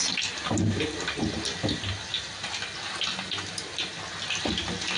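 Breaded chicken nuggets deep-frying in a wok of hot oil: a faint steady sizzle with scattered irregular crackles and pops.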